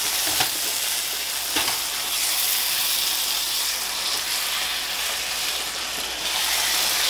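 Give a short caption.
Crab curry sizzling in a pan on a hot stove as it is stirred with a wooden spoon, the drumstick leaves just mixed in. Three sharp knocks of the spoon against the pan.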